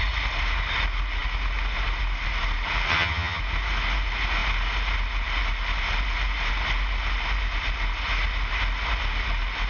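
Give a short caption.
Steady wind rush and low rumble on a helmet camera's microphone while riding a BMW R1200GS boxer-twin motorcycle at road speed, with no change in pace.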